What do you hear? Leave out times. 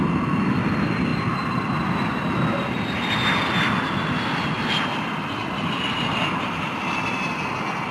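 Jet noise from an F-22 Raptor's twin Pratt & Whitney F119 turbofans.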